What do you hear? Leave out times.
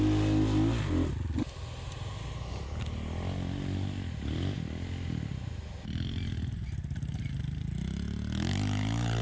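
250cc enduro dirt-bike engine revving hard under load, climbing a steep sandy slope.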